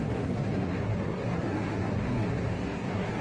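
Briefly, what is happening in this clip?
Waves of a slightly rough sea surging and washing back on a rocky shore.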